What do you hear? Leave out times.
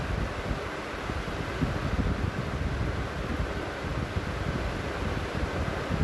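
Wind buffeting the camera's microphone: an uneven low rumble that rises and falls in gusts.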